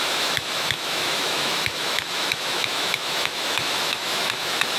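A run of sharp, short clicks: a few scattered ones at first, then about ten evenly spaced at roughly three a second, stopping about half a second before the end. Underneath is a steady hiss.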